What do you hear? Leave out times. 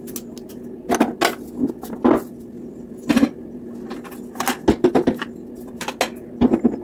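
Tools and plastic tool cases being handled and packed into a steel .50-cal ammo can: irregular clicks, taps and knocks of plastic and metal against the can.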